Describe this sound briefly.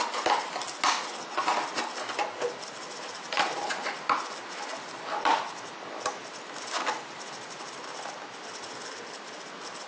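Scattered light clicks and knocks as the plastic canopy of an Esky Honey Bee King V3 RC helicopter is handled and pushed onto its frame.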